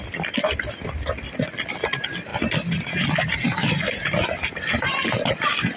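Footsteps of a group of boys jogging on a bare dirt field: many quick, irregular footfalls and scuffs, several a second.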